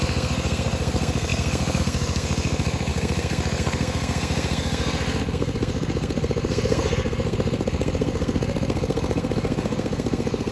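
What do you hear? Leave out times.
Large circular sawmill blade ripping a teak log lengthwise. The drive engine runs at a steady, rapid chug beneath the hiss of the cut, and the hiss swells and eases several times as the log is fed through.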